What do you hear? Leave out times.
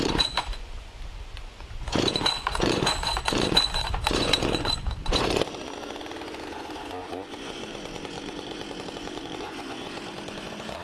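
Two-stroke chainsaw cutting a wooden board.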